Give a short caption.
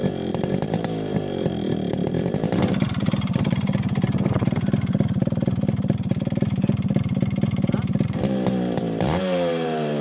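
Yamaha RX100's two-stroke single-cylinder engine, heard close to its exhaust, revved up and down again and again.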